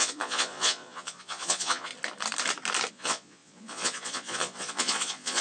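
Crinkling and quick, irregular clicking as a small fragrance sample's packaging is picked at and opened by hand, with a brief pause a little past the middle.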